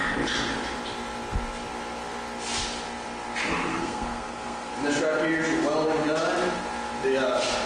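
A man's voice speaking indistinctly in the second half, with a few short knocks of handling before it and a steady hum underneath.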